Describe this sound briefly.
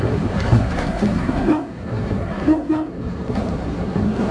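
Meitetsu Panorama Car (7000 series electric train) running steadily at speed, heard from inside the car: a continuous hum with steady tones, wheel noise and rail-joint clatter.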